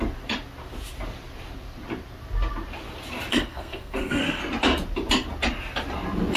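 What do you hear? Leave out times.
Clicks and knocks from the metal legs of a white folding table being worked and folded as it is taken down.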